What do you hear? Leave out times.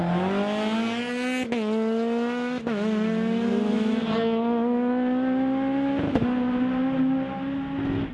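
Honda Civic Type R R3 rally car's four-cylinder engine at full throttle, its pitch climbing through each gear and dropping sharply at several quick upshifts.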